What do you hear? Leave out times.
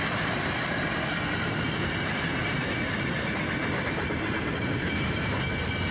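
Pacific National freight train's wagons rolling over the level crossing with a steady clatter on the rails.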